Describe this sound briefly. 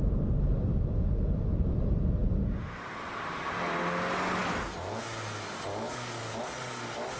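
SEAT Leon Cupra ST 280's turbocharged 2.0-litre four-cylinder engine accelerating hard, heard from inside the cabin.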